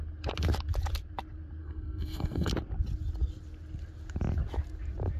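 A freshly caught carp flapping on wet sand, making irregular short slaps and thumps, the loudest about two and a half seconds in.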